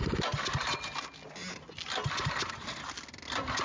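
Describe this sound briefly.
A small pit bike engine runs steadily, its pitch rising a little.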